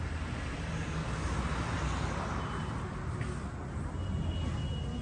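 Road traffic running under a steady low rumble, with one vehicle's noise swelling and fading as it passes about two seconds in.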